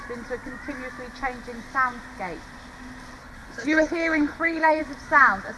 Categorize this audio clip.
Soundscapes > Nature